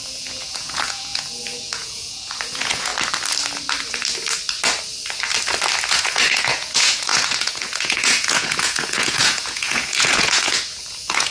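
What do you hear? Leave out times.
Clear plastic zip-lock sticker bags crinkling as hands dig into them and pull out paper stickers, in a dense irregular crackle. After about two thirds of the stretch it dies down to soft, occasional rustles of paper stickers being sorted.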